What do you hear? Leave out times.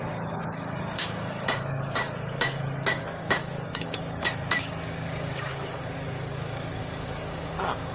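Hammer blows driving a chisel into a red-hot railroad spike on an anvil to punch the tomahawk's handle hole.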